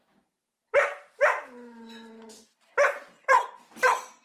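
Dog moaning and groaning: a short bark-like yelp about a second in, then another drawn out into a moan lasting about a second, then three more short yelps about half a second apart.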